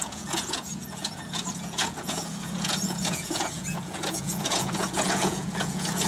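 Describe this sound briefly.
4x4 SUV's engine running steadily at low revs as it crawls over rough ground.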